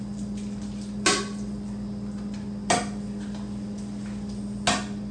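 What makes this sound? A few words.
utensil knock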